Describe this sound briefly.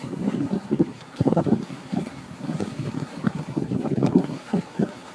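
Wind buffeting the microphone in irregular gusts over the rush and splash of water past the hulls of a small multihull sailboat under way at speed.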